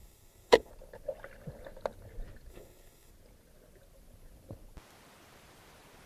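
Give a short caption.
Heard underwater: a few scattered knocks and clicks.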